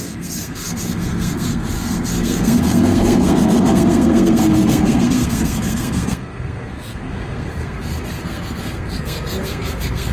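Fine sandpaper rubbed back and forth by hand over a Damascus steel knife blade, loudest in the middle, after a short knock at the start.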